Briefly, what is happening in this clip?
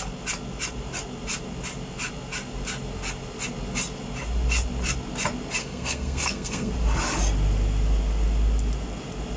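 Small folding camping gas stove being unscrewed by hand from its threaded gas canister: metal rubbing, one sharp click.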